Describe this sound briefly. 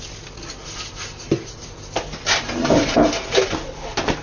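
A hand spreading cooking oil over the bottom of a black round baking pan.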